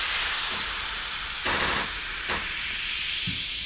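Carbonated cola fizzing in a glass: a steady high hiss that fades near the end, with a few faint knocks.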